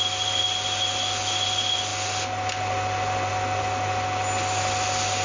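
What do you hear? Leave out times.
A few sharp clicks.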